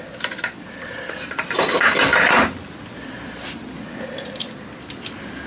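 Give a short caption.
Small steel screwdriver bits clicking and rattling in a plastic bit case as it is handled and a bit is picked out. Scattered light clicks.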